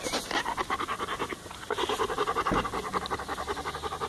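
Bernese Mountain Dog panting rapidly and steadily, right up close to the microphone.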